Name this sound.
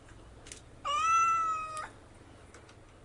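cat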